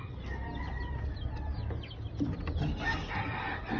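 Rooster crowing faintly in the background: one long call at the start and another about three seconds in.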